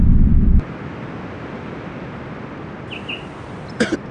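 Outdoor-style ambience: a low rumble stops abruptly about half a second in, leaving a steady hiss. Two short chirps come near the middle, and a sharp click follows a little later.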